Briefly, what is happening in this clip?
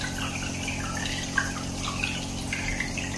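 Aquarium aeration bubbling: a stream of air bubbles rising and breaking at the water surface, giving a continuous, irregular bubbling and trickling. Under it runs a steady low hum from the tank's pump.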